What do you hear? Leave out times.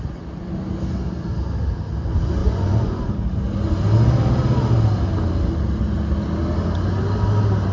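Gasoline engine of a 2005 Chevrolet box truck running as the truck drives slowly on gravel.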